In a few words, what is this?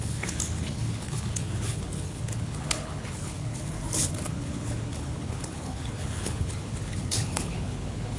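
jigsaw puzzle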